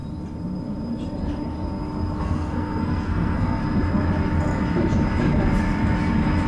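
Electric tram heard from inside the passenger car as it pulls away and gathers speed: the rumble of wheels on the rails grows steadily louder, over a steady electrical hum.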